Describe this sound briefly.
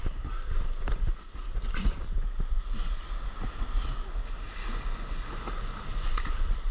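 Wind buffeting a board-mounted action camera's microphone over sea water sloshing and splashing around a stand-up paddleboard as it is paddled through surf, with scattered sharp splashes from paddle strokes and breaking waves.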